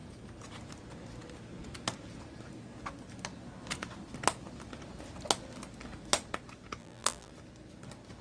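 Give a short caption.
Keys being pressed on a Lenovo ThinkPad T430 laptop keyboard: sharp, separate key clicks at irregular intervals, a few close together at times.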